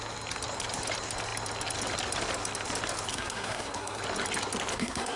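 Riding noise of an electric trike on a rough trail surface: a steady rolling hiss with a faint low hum and scattered small clicks and ticks, one a little sharper about five seconds in.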